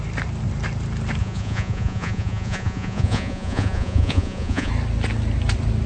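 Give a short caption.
A trail runner's footsteps on a wet forest path, heard from a handheld camera as many irregular sharp taps over a steady low rumble from the microphone.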